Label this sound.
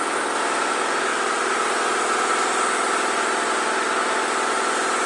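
machine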